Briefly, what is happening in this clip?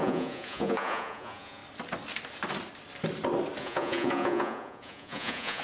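Packaging rustling, crinkling and scraping with scattered knocks as a boxed aquarium chiller is pulled out of its box by hand.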